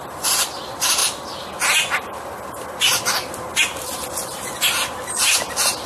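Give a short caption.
Garden birds giving short, sharp, harsh calls, many in an irregular series, over a steady outdoor background.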